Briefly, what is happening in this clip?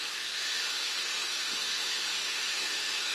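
Shower head spraying water onto a tiled shower wall, a steady hiss.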